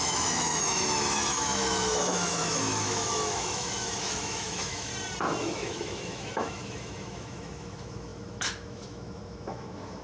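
Centrifugal juicer motor winding down after being switched off: a whine that falls steadily in pitch and fades over several seconds. Three sharp clinks of containers being handled come in the second half.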